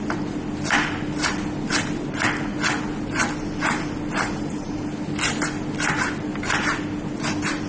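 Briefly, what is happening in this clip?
Kitchen knife cutting a tomato on a wooden cutting board.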